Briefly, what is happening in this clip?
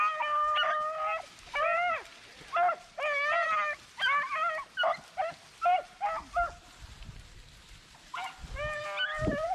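A pack of rabbit hounds baying in short, repeated calls, several voices overlapping, as they run a rabbit.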